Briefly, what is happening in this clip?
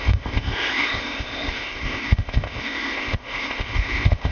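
KTM enduro dirt bike engine running and revving up and down as the bike is ridden, with occasional sharp knocks from the bike over rough ground.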